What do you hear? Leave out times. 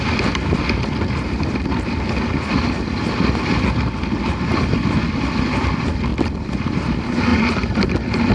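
Dog sled gliding over packed snow: the runners hiss and scrape steadily, with frequent small knocks and rattles from the sled, and wind buffeting the microphone.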